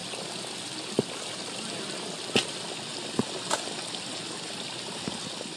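Water splashing down a small stepped fountain cascade, a steady rush, with a few sharp clicks over it.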